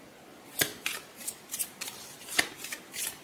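Tarot cards being shuffled: a string of irregular, light clicks and flicks, starting about a second in.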